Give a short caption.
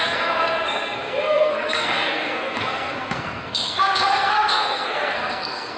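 Basketball game in a large, echoing gymnasium: the ball bouncing on the hardwood floor amid crowd voices and shouts.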